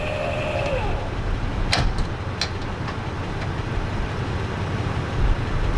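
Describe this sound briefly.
A motor vehicle running with a low rumble.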